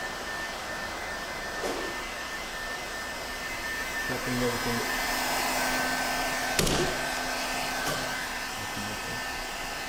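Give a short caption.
Electric heat gun blowing hot air steadily onto window tint film on the outside of a car's curved rear glass, heat-shrinking the film to the glass's shape.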